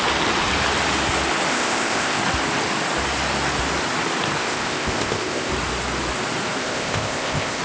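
Steady rush of a mountain creek flowing over rocks.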